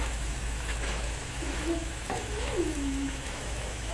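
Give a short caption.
Msemen flatbread frying in a little oil in a non-stick pan, sizzling steadily while a spatula presses it. A few faint wavering, voice-like calls come and go in the background.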